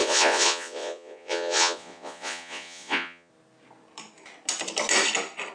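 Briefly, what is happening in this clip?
Light metallic clicking and clinking of small aluminium and steel parts being handled and fitted.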